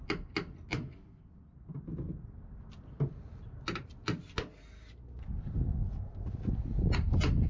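Hammer tapping a punch against a metal bumper: sharp metallic strikes in short runs, three near the start, about five in the middle and two more near the end. Each blow dents the metal to give the drill bit a starting point so it won't wander.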